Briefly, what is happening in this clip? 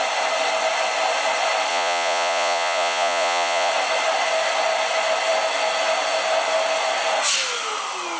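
Electric air pump running steadily with a whine, blowing air into a vinyl beach ball.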